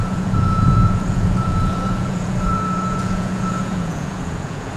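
Mobile crane's diesel engine running, with its warning alarm sounding a string of beeps, each about half a second long and roughly one a second. The beeping stops about four seconds in, and the engine's note drops at the same time.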